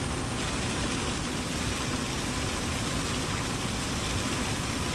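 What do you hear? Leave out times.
Combine harvester running under harvesting load as its corn head takes in rows of dry corn stalks: a continuous, even machine noise.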